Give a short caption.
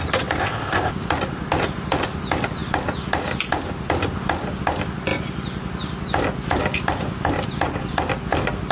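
Cleaver chopping raw pork into mince on a thick round wooden chopping block.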